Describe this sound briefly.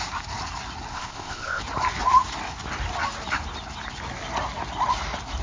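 Pit bulls at play, panting, with a few short faint whines scattered through.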